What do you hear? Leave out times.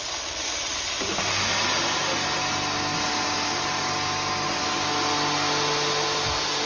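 Electric grain mill grinding rye.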